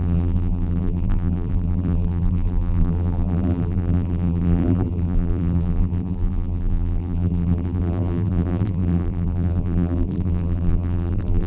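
VAZ-2109's tuned 8-valve carburettor engine running steadily while the car cruises gently, heard from inside the cabin as an even low rumble. The exhaust cutout valve after the header is closed, so the gases go through the standard exhaust and the car runs quietly.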